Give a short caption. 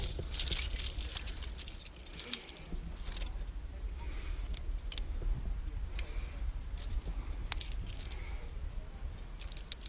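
Climbing hardware on the harness rack (aluminium carabiners, quickdraws and protection) clinking and jingling in scattered bursts as the climber moves, over a steady low rumble.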